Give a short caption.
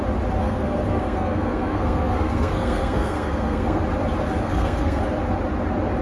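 Scania K230UB city bus driving at a steady pace, heard from inside the cabin near the front door. Its rear-mounted five-cylinder diesel engine drones steadily under heavy road and drivetrain rumble.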